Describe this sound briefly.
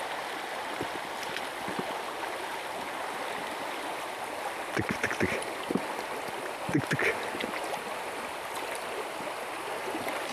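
Shallow river water running steadily over stones.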